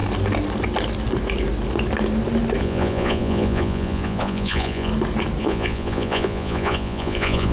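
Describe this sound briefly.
Close-miked chewing of sushi rolls: soft, irregular mouth clicks and smacks as the food is chewed with the mouth closed.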